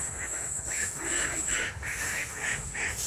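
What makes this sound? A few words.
animal calls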